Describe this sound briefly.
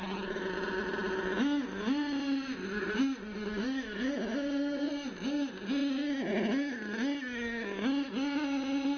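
HPI Savage RC monster truck's small nitro engine running at a steady high pitch.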